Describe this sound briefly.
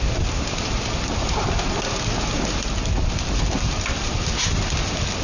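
Paper diploma burning on a grill grate: fire crackling with scattered, irregular sharp pops over a steady hiss.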